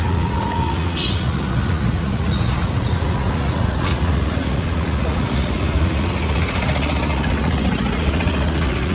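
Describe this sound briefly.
Small petrol engine running steadily as it belt-drives a roadside juice crusher.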